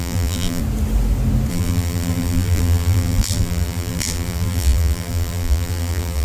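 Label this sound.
screwdriver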